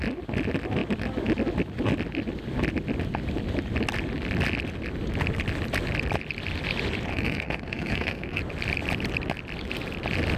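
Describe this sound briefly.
Wind buffeting the camera microphone during a fast ski descent, with the skis hissing and chattering over packed snow in many short scrapes.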